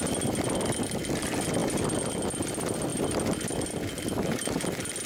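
Mountain bike riding fast down a dirt singletrack: a steady rumble and rapid rattle from the tyres on the trail and the bike shaking over the bumps.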